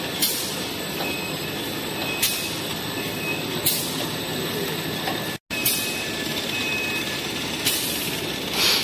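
Roll-packing machinery and belt conveyors of a toilet-paper packing line running, a steady mechanical noise broken by sharp clacks every second or two. A short hiss comes near the end, and the sound cuts out for an instant about five seconds in.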